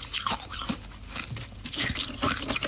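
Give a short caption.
Hard clear ice being bitten and crunched close to the microphone, over a low hum.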